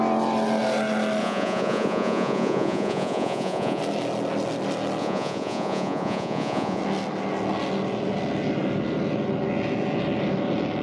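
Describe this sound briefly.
Offshore racing powerboat engines running flat out.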